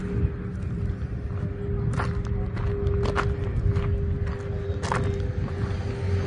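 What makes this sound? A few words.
footsteps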